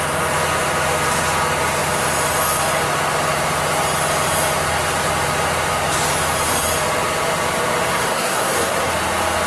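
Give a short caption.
Vacuum skin packing machine running.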